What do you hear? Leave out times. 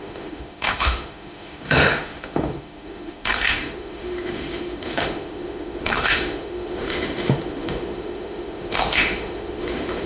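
Metal squeeze-handle kitchen scoop working chicken filling out of a glass bowl.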